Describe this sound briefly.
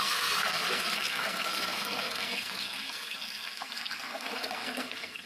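Milk poured from a metal pail through a plastic mesh strainer into an aluminium can.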